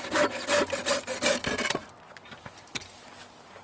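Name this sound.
hand saw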